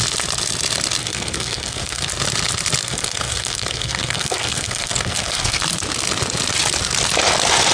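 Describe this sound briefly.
Small fire of birch bark and kindling crackling as it catches.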